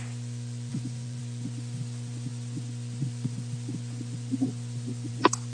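Low, steady electrical hum on an open meeting audio line, with faint irregular taps scattered through it and one sharper click just before the end.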